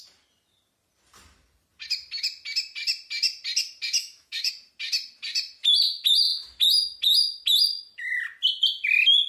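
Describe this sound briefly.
Caged wambi mini songbird singing loudly.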